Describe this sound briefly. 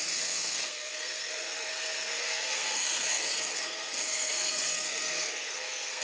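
Angle grinder running continuously and grinding a metal machete blade.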